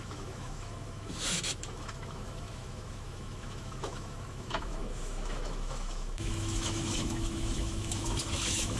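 Boat engine idling with a steady low hum, water sloshing against the hull and a couple of brief knocks; about six seconds in the hum grows louder and a steady higher tone joins it.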